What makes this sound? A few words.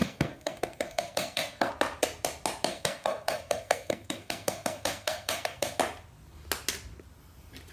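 metal pan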